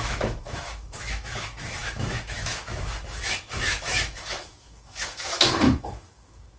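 Painting knife scraping and rubbing acrylic paint across a stretched canvas in a series of short strokes, thinning out to a few scattered rubs near the end.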